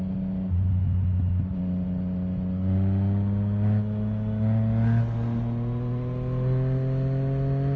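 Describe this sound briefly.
Yamaha Tracer 900 GT's inline three-cylinder engine through an Akrapovic titanium full exhaust with the dB killer removed, heard from the rider's seat while riding. The engine pitch climbs under acceleration and drops at each of three upshifts.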